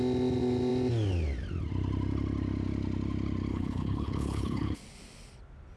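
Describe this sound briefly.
Triumph Street Triple 675R's three-cylinder engine through an unbaffled Dominator slip-on exhaust, loud and held steady at about 5,000 rpm.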